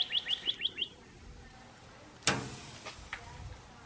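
A bird calling in a quick run of short, falling chirps, about seven a second, that stops about a second in. A brief noisy burst follows about two and a half seconds in.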